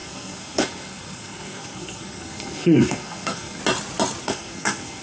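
Cutlery clicking against a plate while eating: one sharp click about a second in, then a quick run of five clicks in the second half. A brief murmured 'mm' comes just before the run of clicks.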